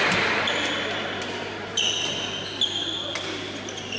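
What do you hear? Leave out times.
Badminton rally in a large sports hall: sharp racket hits on the shuttlecock and short high squeaks of shoes on the court floor.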